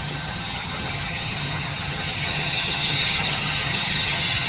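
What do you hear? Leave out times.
Diesel-electric locomotives running as they roll slowly along the track: a steady low rumble, with a thin high hiss over it.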